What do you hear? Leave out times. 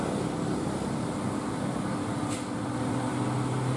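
Diesel engine of a heavily loaded Hino cargo truck pulling up a steep hill under load, a steady engine drone whose pitch shifts a little as it climbs.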